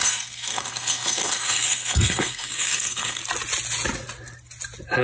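Plastic shrink-wrap being peeled and torn off a 4K Blu-ray box set case: a loud crinkle at the start, then scattered softer crackles of the film. A dull thump comes about two seconds in.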